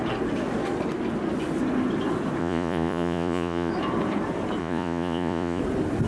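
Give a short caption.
Stadium crowd noise: a steady din of many spectators' voices, with a few single shouts standing out.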